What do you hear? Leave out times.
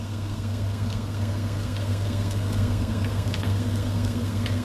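Shrimp and chopped garlic sizzling in hot oil in a non-stick wok over high heat, with a wooden spatula scraping and tapping the pan as they are stirred.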